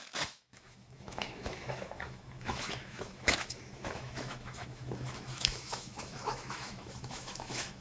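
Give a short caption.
Fabric blood pressure cuff being handled and unrolled, giving soft rustling, crinkling and small clicks, broken by two short silences early on.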